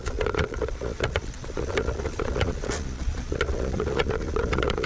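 Safari vehicle's engine running with a steady low rumble, with wind noise on the microphone and scattered small clicks and knocks throughout.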